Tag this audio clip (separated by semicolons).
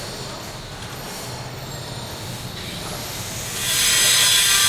ambiance; ambience; constructing; field-recording; street